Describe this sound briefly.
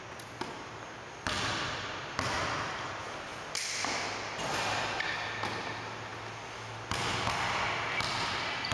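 Basketball bouncing on a hardwood gym floor, repeated dribbles at an uneven pace, each bounce echoing in the hall.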